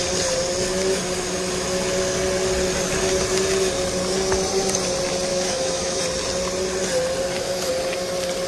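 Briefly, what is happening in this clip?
Radio-controlled truck's electric drive motor and gearbox whining steadily as it drives.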